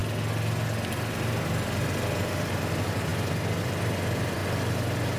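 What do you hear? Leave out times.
Utility vehicle's engine running steadily as it drives along a dirt ranch trail.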